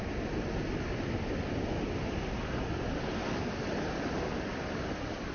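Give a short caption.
Ocean surf breaking and washing up a sandy beach, a steady rush of waves, with wind rumbling on the microphone.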